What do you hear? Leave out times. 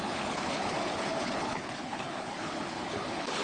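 Rushing, churning water pouring through a canal dam gate into whitewater.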